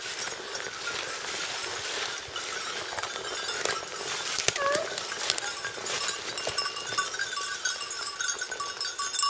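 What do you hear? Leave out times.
Porcelaine hounds baying on a hare's trail.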